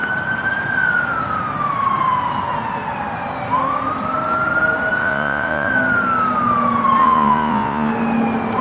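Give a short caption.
Emergency vehicle siren wailing in slow sweeps.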